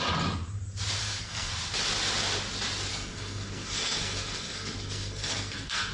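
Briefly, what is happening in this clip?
Plastic bags of vegetables rustling as green beans are taken out and handled into a steel bowl, with a few short knocks and crinkles along the way.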